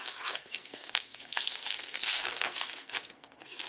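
A trading card pack wrapper being torn open and crinkled by hand, a busy crackle that is loudest about halfway through.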